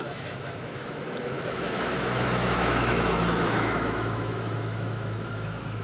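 A motor vehicle going past, its noise swelling to a peak about two and a half seconds in and then fading away, over a steady low hum.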